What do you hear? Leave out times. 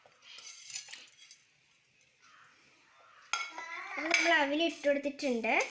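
Dry flattened rice (aval) poured and scraped off a ceramic plate onto a paper plate.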